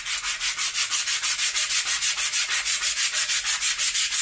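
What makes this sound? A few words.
sandpaper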